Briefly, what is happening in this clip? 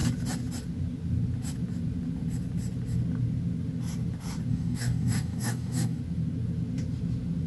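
Pencil scratching on sketchbook paper in faint runs of quick back-and-forth strokes, with short pauses between the runs. A steady low hum sits underneath.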